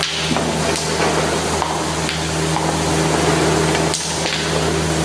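Almonds sizzling in hot oil in an iron kadai, with a perforated metal ladle clinking and scraping against the pan several times as they are scooped out. A steady low hum runs underneath.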